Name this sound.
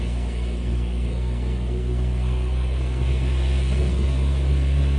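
engine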